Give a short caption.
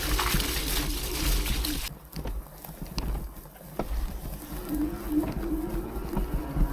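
Electric bike riding over a rough grassy track, with wind rushing on the microphone, tyre noise and a low wavering drone.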